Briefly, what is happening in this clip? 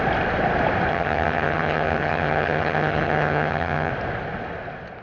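Creek running high and muddy with storm runoff, rushing and churning over rocks close to the microphone in a steady wash of water noise.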